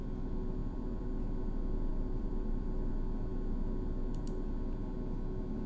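Steady low electrical hum and room noise from the recording setup, with a faint sharp double click about four and a half seconds in.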